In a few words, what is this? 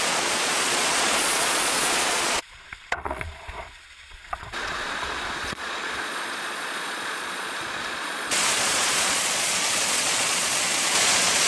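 waterfall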